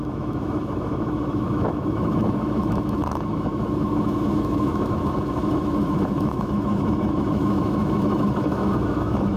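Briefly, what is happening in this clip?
Motorcycle engine running steadily at road speed, heard from a bike on the move with road noise underneath.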